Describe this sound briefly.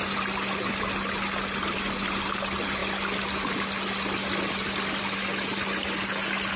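Small stone waterfall steadily splashing and trickling into a koi pond, under a steady low hum.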